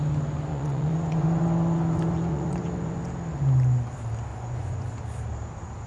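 A man's long closed-mouth hum, a thinking 'mmm' held for about three and a half seconds, then dropping to a lower, short 'hm' and fading out, mid-way through weighing his verdict. A steady high-pitched insect drone runs behind it.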